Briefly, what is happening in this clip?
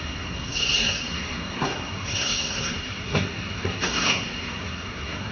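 Omega Foodtech meat bandsaw running steadily, its blade screeching briefly each time it cuts through lamb bone.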